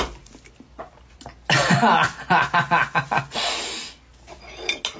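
A spoon clinking against a ceramic mug, with a boy's wordless vocal noises about one and a half seconds in, a short breathy hiss, and a held, hummed note near the end.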